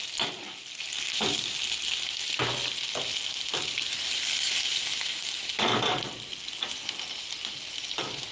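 Sliced onions sizzling steadily in hot oil and butter in a frying pan, sautéing toward translucent. A metal spoon stirs them, scraping and knocking against the pan a few times, most loudly a little past halfway.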